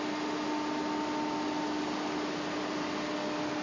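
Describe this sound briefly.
Truck-mounted mist-blower pesticide sprayer running steadily, its engine and fan making a loud, even drone with a strong steady hum.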